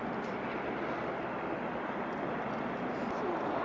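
Electric paramotor's propeller in flight, heard from the ground as a steady, even drone.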